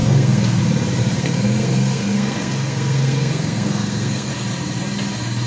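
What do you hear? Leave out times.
Motorcycle engine running at a steady low speed, a low hum that slowly fades away.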